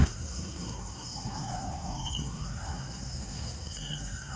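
Crickets and other night insects chirring steadily, with a distant siren wailing faintly, its pitch rising slowly for about three seconds and then falling again.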